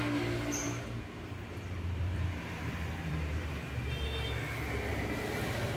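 Motor traffic passing on a road: a low engine rumble that swells and fades twice.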